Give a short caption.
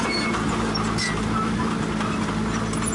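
Heavy diesel engine running steadily at a low, even pitch.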